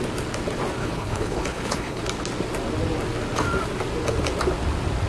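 Thumb-typing on a BlackBerry smartphone's small QWERTY keypad: faint, irregular plastic key clicks as a text message is entered.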